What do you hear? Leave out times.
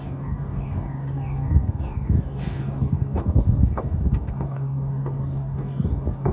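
Outdoor ambience.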